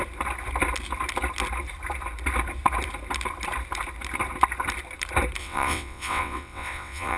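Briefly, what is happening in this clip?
Wind buffeting the microphone of a masthead camera on a sailing dinghy, a dense low rumble over the steady rush of wind and water, broken by constant small ticks and rattles.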